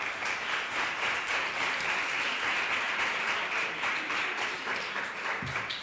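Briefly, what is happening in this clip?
A classroom of students applauding.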